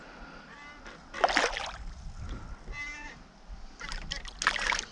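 A hooked walleye splashing at the water's surface as it is pulled up by hand beside a kayak: a burst of splashing about one and a half seconds in, and more splashing near the end.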